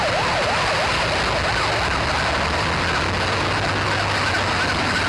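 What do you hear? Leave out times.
Emergency vehicle sirens over a loud, steady rushing noise.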